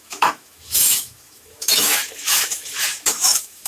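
Metal spatula scraping and clinking against a kadhai in irregular strokes, stirring tomato puree into frying onion paste. The strokes begin about half a second in.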